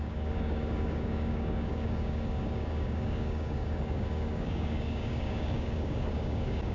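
Boat's outboard motor running steadily at speed, a loud, even drone with water rushing past the hull.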